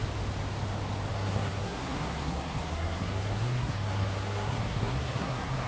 農塘生態公園, Fanshucuo - wind
Small village, wind, Casuarina trees, birds sound, dog sound
Zoom H2n MS +XY
Shuilin Township, 雲151鄉道